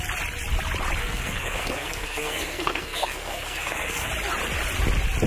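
Swimming-pool water splashing and sloshing as people move about in it, with a bigger splash late on.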